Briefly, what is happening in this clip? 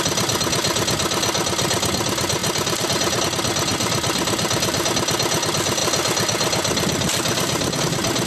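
Small boat engine idling steadily, a fast even knocking beat.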